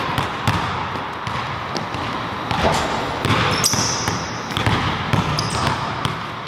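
Basketballs bouncing on a hardwood gym floor, several balls dribbled at once in irregular thuds. A short high squeak comes about three and a half seconds in.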